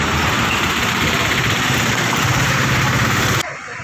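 Engine idling close by amid street noise, cutting off abruptly near the end.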